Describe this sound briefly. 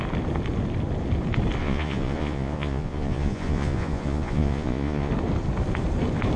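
Wind buffeting the microphone over the rumble of a mountain bike's tyres on a dry dirt trail at speed, with sharp rattles and knocks from the bike over bumps.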